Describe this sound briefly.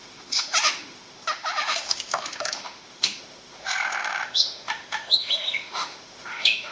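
Thin stream from a kitchen tap splashing over a budgie bathing on a cupped hand, in irregular bursts that come and go, with a few budgie chirps.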